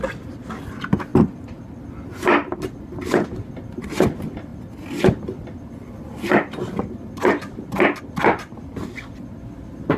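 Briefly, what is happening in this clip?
Chef's knife cubing peeled butternut squash on a wooden cutting board.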